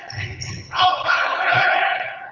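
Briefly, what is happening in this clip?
Indoor volleyball rally.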